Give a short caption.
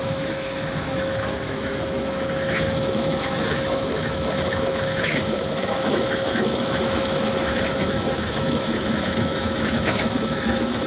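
Flow CNC waterjet with a Paser ECL Plus head cutting with garnet abrasive: a steady loud hiss with a constant tone and frequent irregular crackles and clicks.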